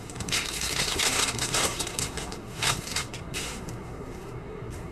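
Trading-card pack wrapper crinkling as a pack is torn open and the cards are pulled out, a run of crinkles and rustles lasting about three seconds that stops short near the end.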